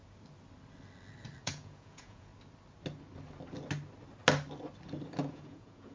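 Small plastic capsule-toy trains being handled and coupled together: a series of sharp plastic clicks and taps, about seven, the loudest about four seconds in.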